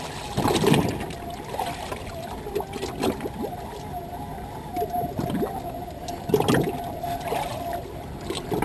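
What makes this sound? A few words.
water lapping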